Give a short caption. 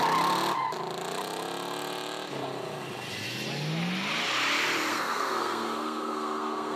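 Car engine revving hard as its wheels spin on a snow-covered road, the revs rising and falling.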